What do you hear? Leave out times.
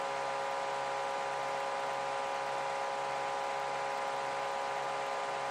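MÁV M61 Nohab locomotive's 16-cylinder EMD 567 two-stroke diesel engine, heard from inside the engine room, running under load.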